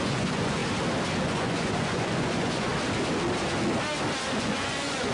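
Severe hailstorm: hail and rain pelting a swimming pool and patio in strong wind, a loud, dense, steady roar.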